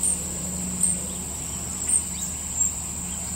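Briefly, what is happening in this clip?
Insects singing a steady, unbroken high-pitched trill, over a low steady hum.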